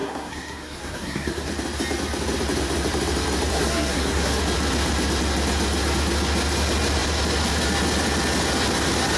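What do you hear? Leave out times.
Norfolk Southern GE Dash 9-44CW diesel locomotive approaching.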